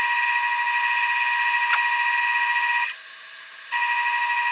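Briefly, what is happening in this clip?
Wood lathe motor running with a steady high-pitched whine while spinning a bowl.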